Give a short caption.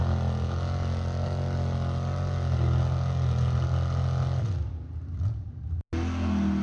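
Mud truck's engine revving hard under load, its pitch wavering up and down.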